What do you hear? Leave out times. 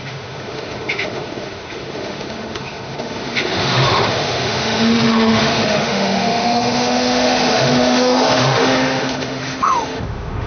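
Street traffic passing outside: two vehicles go by, each swelling and fading.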